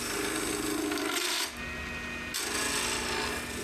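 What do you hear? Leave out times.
A turning tool scrapes a spinning blank of cast acrylic resin on a small lathe, peeling off plastic shavings with a steady rasping.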